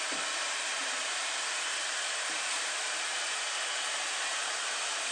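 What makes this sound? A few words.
hair dryer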